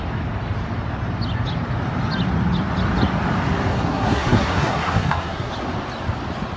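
City street ambience: a steady low rumble of passing traffic, growing a little louder about four seconds in, with a few faint bird chirps early on.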